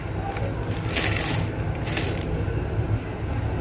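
Two short bursts of dry rustling and crackling, about a second in and again about two seconds in, as crisp fried shallots are picked up by hand and sprinkled over the dish, over a low steady hum.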